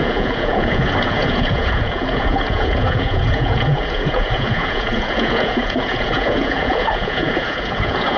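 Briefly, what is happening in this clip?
Underwater pool noise heard through a submerged camera's housing: a steady, muffled rushing and gurgling of water churned by swimmers in fins.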